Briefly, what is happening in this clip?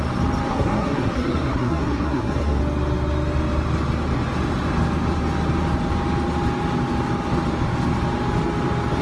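Engine and running gear of an armoured military vehicle, heard from on board as it drives across grass: a loud, steady drone whose pitch drifts slowly up and down.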